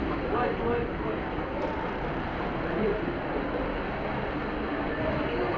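Steady rushing of water pouring into a waterslide's entry, with people's voices faint underneath.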